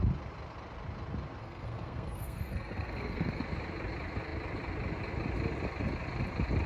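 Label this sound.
bus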